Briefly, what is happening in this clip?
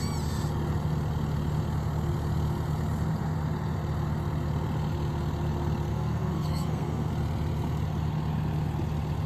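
Kubota SVL75-2 compact track loader's diesel engine running steadily at a constant speed while the machine maneuvers.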